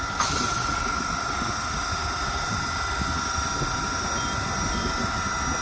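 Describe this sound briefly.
South Western Railway electric multiple unit standing at the platform, its equipment giving a steady hum with a constant whine over a low rumble.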